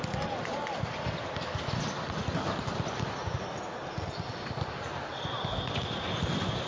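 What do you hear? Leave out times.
Indoor volleyball play: repeated thuds of the ball being struck and bouncing on the court, with sneaker footfalls and players' voices calling out.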